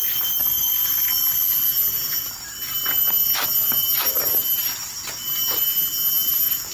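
Steady high-pitched insect drone, several shrill tones held together, typical of tropical forest insects, with scattered rustling footsteps through grass and dry leaves.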